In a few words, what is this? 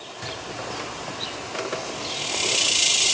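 hiss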